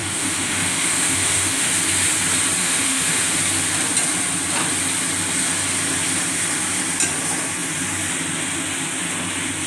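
Onions and capsicum in sauce sizzling on high heat in a stainless steel wok while a metal spatula stirs them, with a couple of light clicks of the spatula against the wok.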